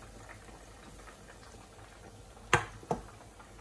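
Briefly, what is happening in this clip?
Pork meatballs deep-frying in a pot of oil, a faint steady sizzle with scattered small pops.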